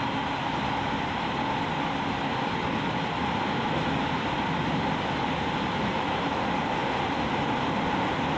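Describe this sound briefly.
Cab-end interior noise of a JR East 701-series electric multiple unit (KuMoHa 701-30) on the move: a steady rumble of wheels and running gear with a faint steady whine.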